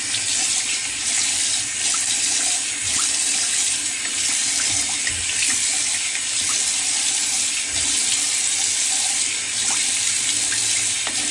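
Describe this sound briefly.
Sink tap running in a steady stream of cold water for a face rinse after a shave, with small irregular splashes throughout.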